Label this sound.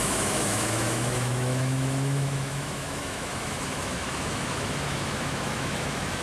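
truck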